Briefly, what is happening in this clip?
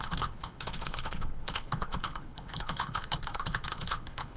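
Typing on a Das Keyboard Model S (Das Keyboard 3) with tactile, non-clicky Cherry MX Brown switches and stock ABS keycaps: a fast, continuous clatter of keystrokes with a few short pauses.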